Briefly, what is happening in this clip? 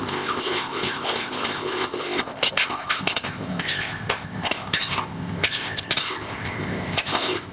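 Metal spatula and ladle stirring and scraping in a wok, with many irregular sharp clinks and clanks of metal on metal.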